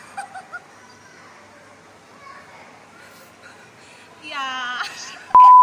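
A loud censor bleep: one steady high tone, about a second long, that cuts in sharply near the end and stops just as sharply.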